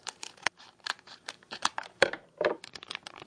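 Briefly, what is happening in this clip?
Scissors snipping open a foil trading-card booster pack, the wrapper crinkling, in an irregular run of sharp snips and rustles.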